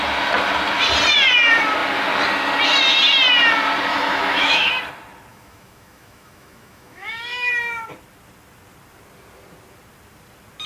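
A cat meowing several times in falling-pitched calls over the steady hum of a robot vacuum. The vacuum's hum cuts off about four and a half seconds in, the cat meows once more into the quiet, and after two short clicks the hum starts up again near the end.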